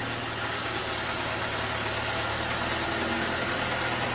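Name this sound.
tractor engine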